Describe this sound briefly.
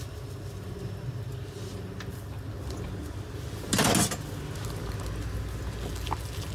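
Gloved hands squeezing and patting wet ground beef onto a flat metal skewer: soft scattered squelches and clicks over a steady low hum.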